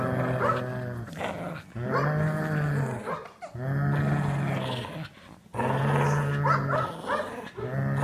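Shetland sheepdog play-growling as she worries a pair of slippers: five long, drawn-out growls, each about a second and a half, with brief pauses for breath between them.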